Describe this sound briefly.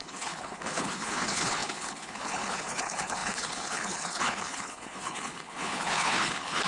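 Black plastic tarp crinkling and rustling as it is handled and pulled into place.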